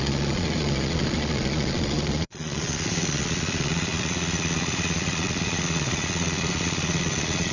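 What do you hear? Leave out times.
Stothert and Pitt steam crane's engine running on compressed air as the crane is slewed round, a steady mechanical running with an even, regular beat.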